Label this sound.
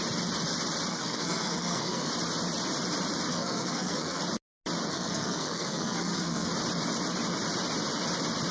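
rain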